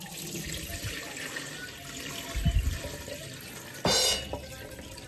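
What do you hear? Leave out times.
Water pouring and splashing into a stainless steel sink as cloudy rinse water is drained off rice from a pot.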